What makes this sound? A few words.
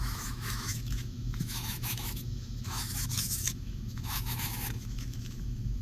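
pen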